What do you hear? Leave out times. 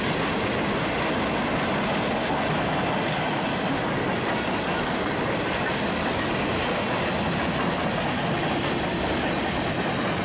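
Coal train's cars rolling past: a steady, loud rush and rumble of steel wheels on rail.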